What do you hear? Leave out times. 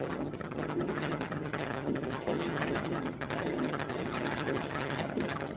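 Dairy-beef cattle mooing and bawling several times.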